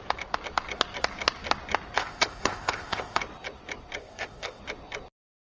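One person clapping hands in a steady, even run of about four claps a second, which stops abruptly about five seconds in.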